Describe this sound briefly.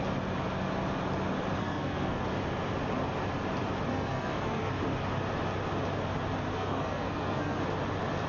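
Limited express Nanpu diesel railcar running through a tunnel: a steady diesel engine drone with wheel and rail noise.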